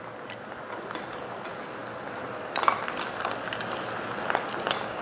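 Metal spoon clicking against a small pot and clam shells as cooked clams and shrimp are scooped out, in scattered clinks, over a steady hiss of the pan cooking on the gas burner.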